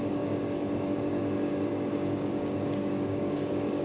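Steady machine hum at a fixed low pitch, like a running appliance motor or fan. Faint crackles of dry tobacco leaves being handled come a few times over it.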